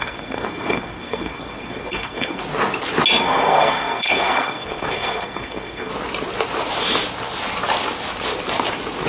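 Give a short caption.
Two people eating a shrimp and fish dinner: chewing and mouth sounds, with scattered soft clicks and taps of forks on plates and a few sharper clicks.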